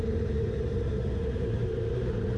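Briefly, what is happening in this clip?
Kawasaki ZX-7R's 750cc inline-four engine running at low to mid revs, heard from the bike itself, its pitch rising and falling several times as the throttle is opened and eased.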